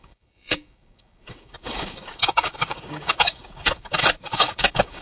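A single sharp crack from a 7mm bolt-action hunting rifle, followed about two seconds later by a quick run of metallic clicks and clacks as the bolt is worked.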